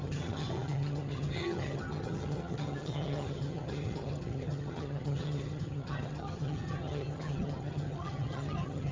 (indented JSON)
{
  "title": "Airport Approach Rd, Luton, Royaume-Uni - Airport of Luthon Londres",
  "date": "2016-12-20 06:45:00",
  "description": "It was recorded by zoom h4n, and binaural microphones. In a bar close to gate 1 inside the airport of Luthon in London in december 2016. People are waiting, drinking.",
  "latitude": "51.88",
  "longitude": "-0.38",
  "altitude": "160",
  "timezone": "Europe/London"
}